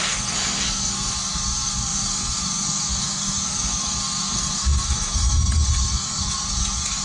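Steady electrical hum in the background, with faint snips of scissors cutting through aircraft fabric. About five seconds in comes a low rumble of handling noise lasting just over a second.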